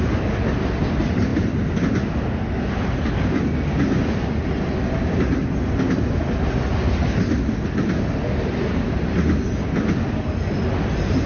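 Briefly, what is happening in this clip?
Freight train of autorack cars rolling past close by: a steady rumble and clatter of steel wheels on the rails.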